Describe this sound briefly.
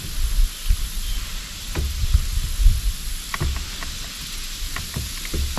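Irregular light knocks and bumps of gear and hands moving about inside a fishing kayak, over a steady faint hiss.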